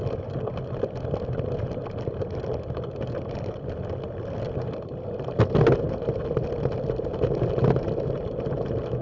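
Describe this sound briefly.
Bicycle rolling over a gravel path and a wooden boardwalk, heard through a bike-mounted camera: a steady rolling rumble with scattered sharp knocks as the bike jolts over bumps.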